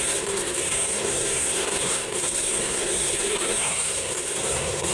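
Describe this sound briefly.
Backpack brush cutter's small petrol engine running under load, its pitch wavering up and down as the throttle is worked, while the cutting head slashes through tall grass with a steady hiss and rapid ticking from stems being hit.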